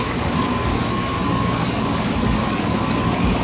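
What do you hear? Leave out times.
Steady low rumbling background noise with a faint steady hum, with no distinct events.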